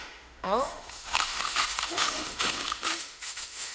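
Salt shaken from a shaker into a saucepan of sauce: a run of quick, sharp rattling clicks lasting about three seconds.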